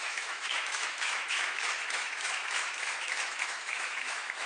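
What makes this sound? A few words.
applause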